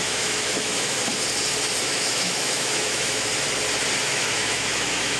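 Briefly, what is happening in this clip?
Steady running noise inside a passenger coach of the steam-hauled SL Ginga train, heard through the closed window: an even rumble of the train rolling on the rails with a steady hum under it.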